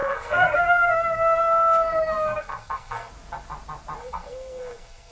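A rooster crowing once: one long call of about two and a half seconds that rises at the start and then holds. Three short calls follow near the end.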